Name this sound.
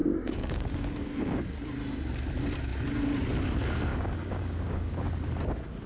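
motorcycle engine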